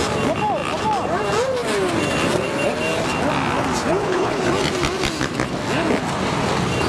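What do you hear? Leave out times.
Many dirt bike, ATV and scooter engines idling and revving together, their notes rising and falling over one another.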